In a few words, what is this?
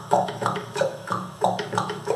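hoofbeats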